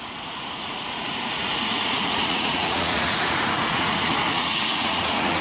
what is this
Sound effects > Vehicles
The sound of a car/cars passing. Recorded in Tampere on iPhone 14 with the Voice Memos app. The purpose of recording was to gather data from vehicles passing by for a binary sound classifier.